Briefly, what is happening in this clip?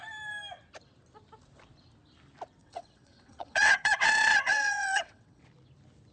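Gamecock roosters crowing, five crows in all.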